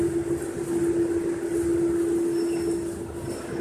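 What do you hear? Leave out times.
Humphries manlift running.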